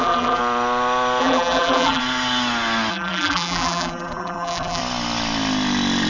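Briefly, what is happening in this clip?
Two-stroke Puch moped engine, fitted with a big-bore kit and a high-compression head, ridden past on its first test run.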